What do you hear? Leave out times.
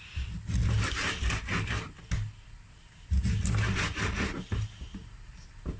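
Chef's knife cutting a whole mackerel into steaks on a plastic cutting board: three cuts, each a short sawing scrape through the fish with a sharp knock of the blade on the board.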